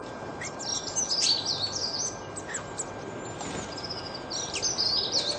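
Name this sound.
songbird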